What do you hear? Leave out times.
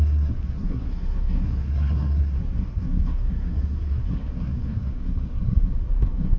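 Tow vehicle's engine running low and steady as it slowly moves the kayak trailer, with a few faint clicks over the rumble.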